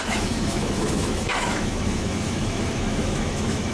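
Café kitchen noise: a steady low rumble of kitchen machinery with a few sharp clinks of utensils and dishes, two near the start and the loudest about one and a half seconds in.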